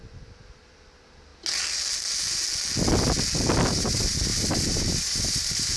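MIG welding arc running on a metal plate. A steady hiss starts suddenly about one and a half seconds in, turns into loud, dense crackling about a second later, and cuts off just before the end when the trigger is released.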